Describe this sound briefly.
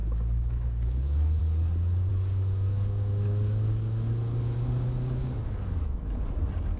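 Car engine pulling under acceleration.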